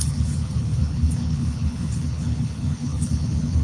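A steady low rumble of background noise, with a few faint ticks.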